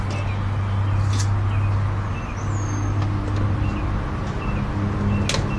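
Small birds chirping intermittently over a steady low hum, with two sharp clicks, one about a second in and one near the end.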